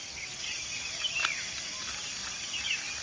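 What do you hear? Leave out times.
Rural outdoor ambience of many small birds chirping over a steady high-pitched insect drone, with scattered clicks and knocks from food and containers being handled.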